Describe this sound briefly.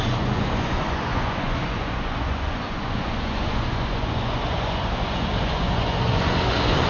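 Road traffic heard from a moving bicycle: cars passing close by in the next lane, swelling and fading a few times, over a steady low rumble.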